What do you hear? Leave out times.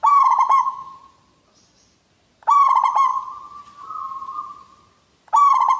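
Zebra dove (perkutut) singing.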